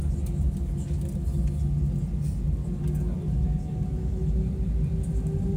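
Airbus A320 cabin noise while taxiing: the steady low rumble of the engines and rolling airframe, with an engine tone rising slowly in pitch.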